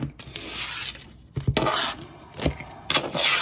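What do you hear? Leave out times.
A deck of tarot cards being shuffled by hand: several rasping passes of cards sliding against each other, broken by a few sharp taps.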